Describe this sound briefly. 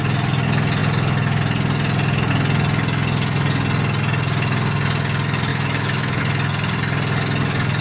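Outrigger boat's engine running at a steady speed under way, a constant low drone with an even hiss over it.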